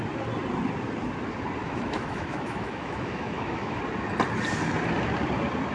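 Steady low rumble of road traffic and wind rush heard from a moving scooter in city traffic, with a single short click about four seconds in.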